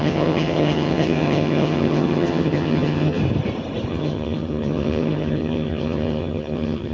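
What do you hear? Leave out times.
A Rhaetian Railway Ge 4/4 II electric locomotive and its Glacier Express panorama coaches roll slowly past, with a steady rumble of wheels on rail.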